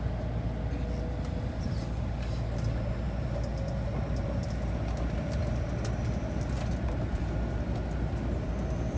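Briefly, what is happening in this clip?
Inside a Toei Shinjuku Line subway car in motion: steady rumble of wheels on the track with a constant mid-pitched hum.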